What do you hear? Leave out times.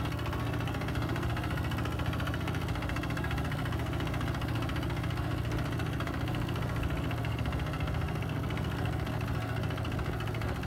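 Single-cylinder diesel engine of a two-wheel walking tractor running steadily as the tractor drives along.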